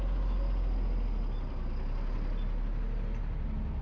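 Steady low rumble of motor traffic running close by on a city street, with no distinct events standing out.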